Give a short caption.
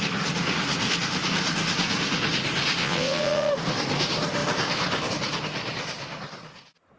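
Two steam tank locomotives, ÖBB 30.33 and 93.1420, double-heading a passenger train past: steady steam exhaust and the clatter of the carriages on the rails.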